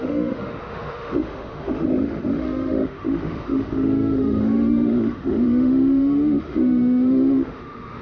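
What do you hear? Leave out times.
Enduro dirt bike engine heard from on the bike, its revs rising and falling continuously with the throttle as it is ridden along a trail.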